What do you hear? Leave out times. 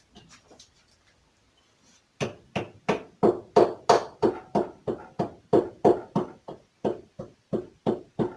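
Wooden pestle pounding in a wooden mortar, crushing Maggi stock cubes.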